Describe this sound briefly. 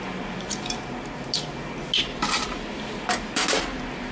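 Liquid egg whites sizzling steadily in a nonstick frying pan, with sharp clicks of eggshells being cracked and opened over the pan.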